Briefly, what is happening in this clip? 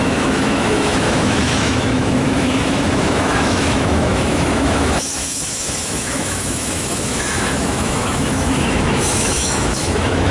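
Intermodal freight cars (double-stack container cars and trailers on flatcars) rolling past, steel wheels on rail making a steady, dense rumble.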